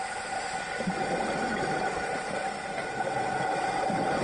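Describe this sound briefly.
Scuba regulator breathing underwater.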